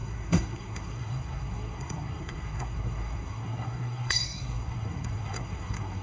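Hand tools working metal parts loose on a diesel engine's governor housing: a few light metal clicks, then one sharp ringing clink about halfway through, over a steady low hum.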